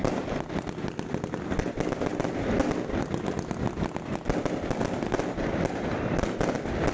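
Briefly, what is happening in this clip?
Fireworks and firecrackers going off all around without a break: a dense, continuous crackle of many bangs, some overlapping.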